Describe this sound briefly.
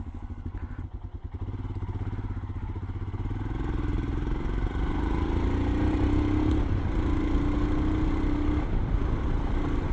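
Royal Enfield Himalayan's 411 cc single-cylinder engine thumping evenly at low revs.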